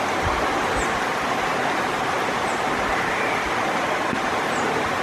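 Bush ambience: a steady hiss of wind and rustling leaves, with a faint, very high chirp repeating every second or two. A single sharp click comes about four and a half seconds in.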